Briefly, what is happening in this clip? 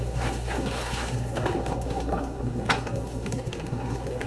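Melted butter faintly sizzling in a skillet, with scattered light clicks and scrapes as a plastic spatula slides under the toasting sandwich to flip it.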